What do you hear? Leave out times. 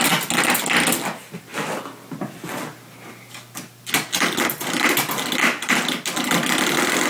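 Spring door stop being struck again and again by a puppy, twanging and rattling in quick runs.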